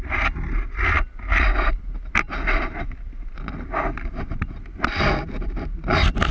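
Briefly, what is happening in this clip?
Rope-rescue rigging handled at close range: rope and gloved hands scrape and rub against a pulley and carabiners in a run of short strokes, with a few sharp clicks.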